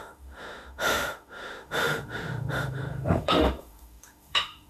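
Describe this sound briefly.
A man breathing hard in and out, catching his breath after a set of dumbbell bicep curls, with a few louder huffs among the breaths.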